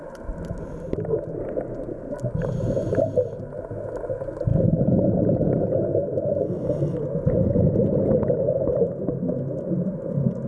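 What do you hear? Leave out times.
Muffled underwater sound of a scuba diver breathing through a regulator.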